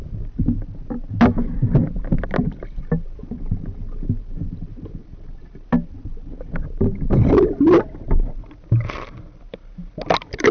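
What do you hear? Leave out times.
Muffled underwater handling noise from a submerged camera: sharp knocks and clunks of a speargun and its shaft over a low rumble of moving water.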